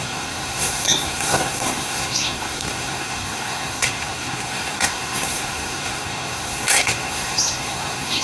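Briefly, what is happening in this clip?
Sparse clicks, taps and light knocks of a backpack and its gear being handled and hung on a log shelter post, with a few short high bird chirps.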